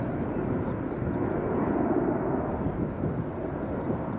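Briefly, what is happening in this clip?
Airbus A321 airliner's jet engines.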